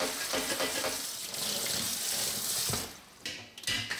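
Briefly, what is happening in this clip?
Thin wheat noodles stirred in a pot of water with chopsticks, with a few sharp knocks.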